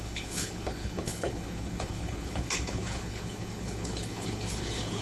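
A steady low mechanical hum, with scattered light clicks and taps of forks and cutlery on plates.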